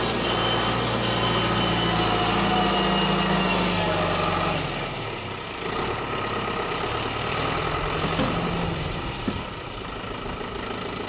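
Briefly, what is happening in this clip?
New Holland tractor's diesel engine running as the front loader pushes pan clay.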